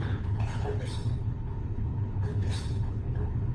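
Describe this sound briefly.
A metal spoon clinking and scraping against a small stainless steel bowl as food is spooned out, over a steady low rumble of machinery.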